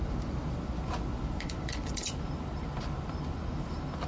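Painting tools working on a canvas: a few short, sharp scrapes and clicks, the loudest cluster just past two seconds in, over a faint steady room hiss.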